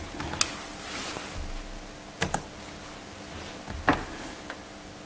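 A few faint, sharp clicks at a desk, the clearest three coming about a second and a half to two seconds apart, over quiet room tone.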